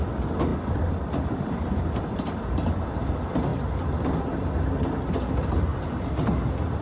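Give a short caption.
Narrow-gauge passenger train running along the track: a steady rumble with irregular clicks of the carriage wheels over the rail joints.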